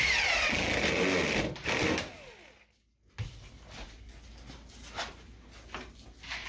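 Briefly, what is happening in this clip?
DeWalt 20V MAX cordless impact driver driving screws into tilt-tray hinge brackets inside a sink-base cabinet.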